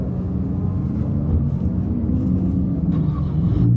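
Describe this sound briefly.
Subaru Impreza WRX (GDA) turbocharged flat-four idling steadily, heard from inside the cabin.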